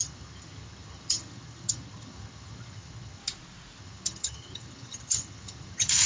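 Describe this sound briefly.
Small plastic LEGO pieces clicking and rattling as a toy motorcycle frame is worked and pressed together by hand.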